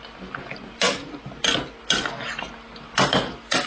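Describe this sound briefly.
A spatula stirring chopped zucchini and tomato in a stainless steel pot, knocking and scraping against the pot's side in irregular clacks, over a faint steady hum.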